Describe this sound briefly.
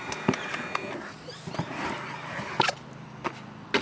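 A stunt scooter rolling on concrete, its wheels making a steady rolling noise.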